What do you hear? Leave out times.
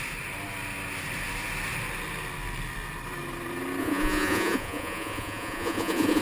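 Supermoto motorcycle engine under hard riding: it revs up with its pitch climbing, drops sharply several times as it shifts or closes the throttle, eases off into corners and pulls again. Wind rushes over the helmet-mounted microphone throughout.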